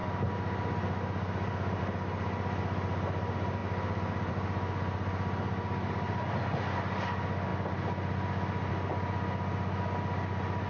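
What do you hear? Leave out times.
KiHa 40 diesel railcar under way.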